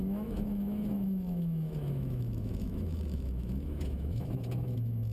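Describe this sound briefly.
Honda Fit RS (GE8) 1.5-litre four-cylinder engine heard from inside the cabin while the car is driven hard around a circuit: the engine note climbs under acceleration and drops with gear changes and braking, over and over.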